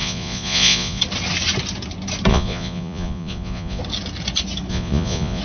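Wet napa cabbage kimchi being lifted with metal tongs from a glass container onto a plate: soft squelching, crackling and dripping of the juicy leaves, with a couple of sharp clicks of the tongs against the dishes, about two and a half and four and a half seconds in.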